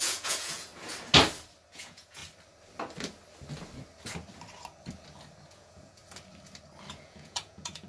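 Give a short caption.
Hands handling and opening a small black enclosure box: scattered small clicks, taps and scrapes.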